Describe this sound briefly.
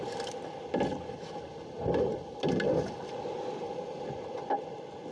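Short knocks, thuds and scrapes against the hull of a small outrigger fishing boat as it is worked by hand, about five of them, over a steady hum.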